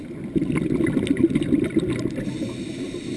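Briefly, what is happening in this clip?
Scuba diver's exhaled regulator bubbles, muffled through a GoPro dive housing.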